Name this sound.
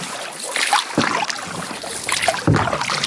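canoe paddling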